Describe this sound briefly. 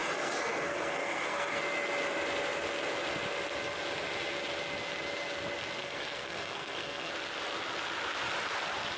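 Wind noise on the microphone and road noise from a moving bicycle, swelling and easing several times.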